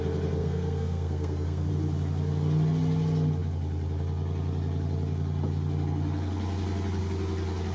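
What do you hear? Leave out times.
Dodge Ram pickup's engine running under changing load, its pitch stepping up and down as it drives through mud.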